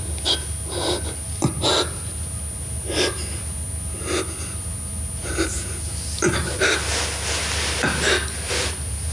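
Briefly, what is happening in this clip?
A man's ragged gasping and breathing, with scattered sharp knocks and clicks, over a steady low hum.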